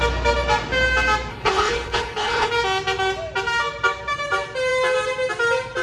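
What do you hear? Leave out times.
Bus basuri horns, multi-trumpet 'telolet' air horns, playing a tune in stepping notes.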